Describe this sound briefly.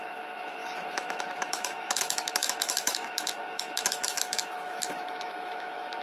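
Scattered clicks and taps of a metal fork against a ceramic plate as the edges of folded dough hand pies are crimped. The clicks come in irregular clusters rather than a steady rhythm, over a faint steady hum.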